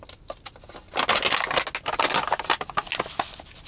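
Plastic pouch of sugar crinkling and rustling in the hands as it is opened and tipped, a dense crackling from about a second in, then a few sharp clicks.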